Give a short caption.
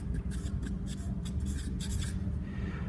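Marker pen writing on paper: a faint, quick run of short scratchy strokes as a line of figures and symbols is written out.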